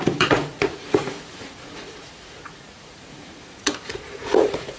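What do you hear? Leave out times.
Plastic housing of a portable fan heater being handled and fitted back together: irregular clicks, knocks and rustles.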